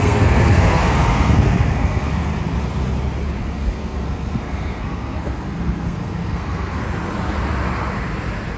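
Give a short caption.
Traffic and vehicle engines making a steady low rumble, with indistinct voices now and then.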